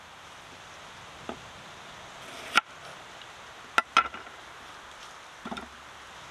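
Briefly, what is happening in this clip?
A cleaver chopping a red onion on a wooden board: a handful of sharp knocks of the blade on the wood at uneven intervals.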